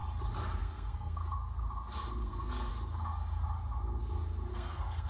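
Rock band playing live at concert volume over a PA, with a heavy bass-and-drum low end and repeated bright crashes over it. It sounds overloaded, as recorded from within the crowd.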